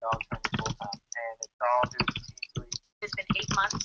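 A person talking in short phrases, with some clicks among the words.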